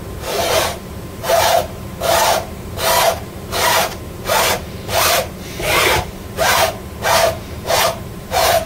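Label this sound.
paintbrush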